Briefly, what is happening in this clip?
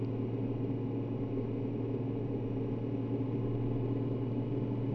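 Honda Gold Wing motorcycle engine running steadily at cruising speed, with a steady hum and wind rush.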